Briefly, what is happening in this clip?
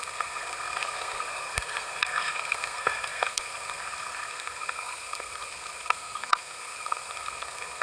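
Muffled voices in short bursts with scattered sharp clicks and knocks.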